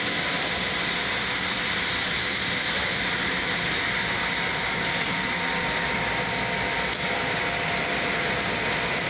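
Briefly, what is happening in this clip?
PS/PE foam recycling machine running: a loud, steady mechanical drone with a constant high whine.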